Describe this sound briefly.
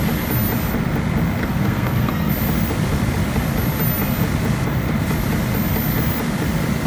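Steady, faint low hum with a thin high whine from a syringe pump's motor pushing fluid into a microfluidic chip.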